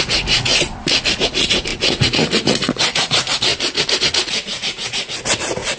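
Brass-wire suede brush scrubbing the stiff suede upper of a boot in quick back-and-forth strokes, about six a second, with a short break about half a second in. This is dry, mechanical cleaning of the suede.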